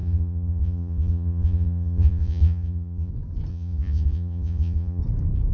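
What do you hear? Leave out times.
Car road noise heard inside the cabin while driving.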